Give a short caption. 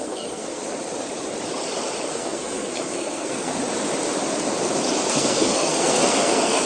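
Ocean surf.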